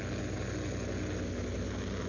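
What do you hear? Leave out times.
Zeppelin NT airship's propeller engines droning steadily on the landing approach.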